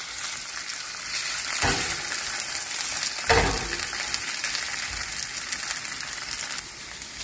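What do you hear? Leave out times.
Diced onion and bacon frying in oil in a nonstick pan.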